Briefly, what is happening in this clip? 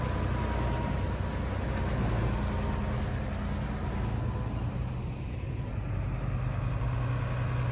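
Diesel engine of a D20P crawler bulldozer running continuously as it works, its low note rising and falling with the load.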